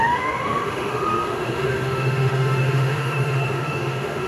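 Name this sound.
stand mixer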